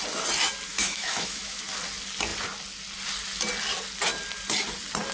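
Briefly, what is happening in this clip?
Chopped onions and spice powders sizzling in hot oil in a metal kadhai, stirred with a steel spatula that scrapes and clinks against the pan at irregular intervals over a steady frying hiss. The sound is the sautéing of turmeric and red chilli powder into softened onions.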